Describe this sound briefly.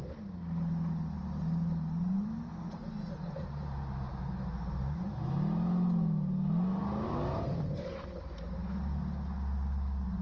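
Rock bouncer buggy's engine under load on a steep rock climb, running with a wavering pitch. The revs sweep up sharply and drop back in three bursts.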